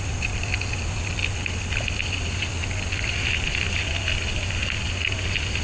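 Bicycle tyres rolling over a gravel road: irregular small crackles and ticks of grit under the wheels over a steady low hum.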